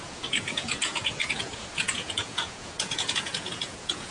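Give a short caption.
Computer keyboard typing, faint, in short runs of quick keystrokes separated by brief pauses.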